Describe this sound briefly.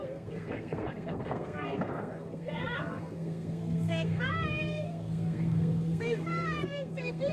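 Wind and water rushing past on a moving pontoon boat.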